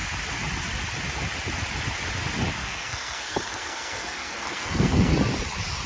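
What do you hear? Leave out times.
Steady rushing of water from the waterfall and the shallow creek below it, mixed with wind buffeting the microphone.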